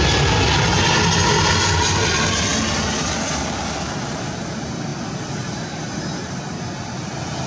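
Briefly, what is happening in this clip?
Boeing 737 airliners' turbofan engines on landing approach.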